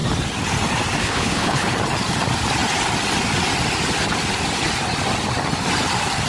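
Small waves breaking and washing up a sandy beach in a steady hiss, with wind rumbling on the microphone.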